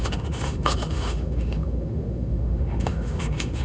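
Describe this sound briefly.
Cardstock paper being folded and handled by hand: scattered rustles, crinkles and small scratchy clicks, quiet throughout.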